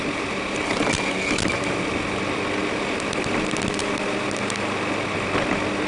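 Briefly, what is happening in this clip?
Axial SCX10 Deadbolt RC crawler driving, its electric motor and geared drivetrain giving a steady high whine, picked up by the truck's onboard microphone.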